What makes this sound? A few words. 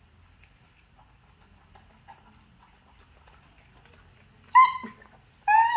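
monkey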